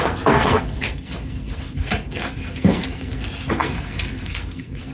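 Rustling and light knocks of packaging and small objects being handled and moved, with two louder knocks about one second and about two and a half seconds in.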